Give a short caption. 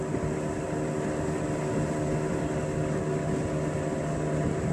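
Motorboat engine running steadily at speed, a constant hum under wind and water rushing past the hull.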